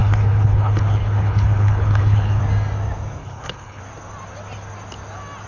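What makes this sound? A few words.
soccer game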